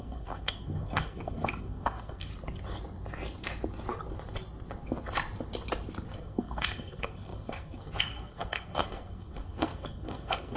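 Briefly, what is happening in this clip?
A man chewing mouthfuls of roti soaked in chicken curry, with frequent sharp, wet mouth clicks and smacks.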